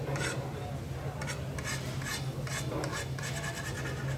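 Repeated short scrapes of utensils against dishes, irregular in timing, over a steady low hum.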